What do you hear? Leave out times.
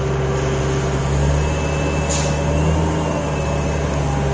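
Steady low hum of running machinery.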